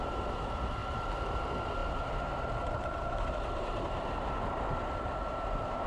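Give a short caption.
The electric drive of a Kawasaki KLX converted to electric power whines steadily while riding. Its pitch climbs slowly as the bike gathers speed, over a steady rush of wind and road noise.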